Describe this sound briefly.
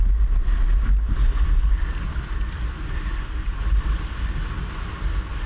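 Wind buffeting the microphone of a boom-mounted camera with a steady low rumble, over the hiss and splash of sea water rushing past a windsurf board under sail.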